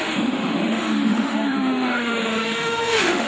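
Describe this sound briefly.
Race car engines at high revs on the track, their pitch climbing and falling as the cars accelerate and pass.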